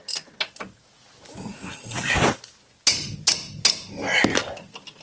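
Ratchet and socket working on a brake caliper bracket bolt, with tool clicks and several sharp knocks a little past the middle.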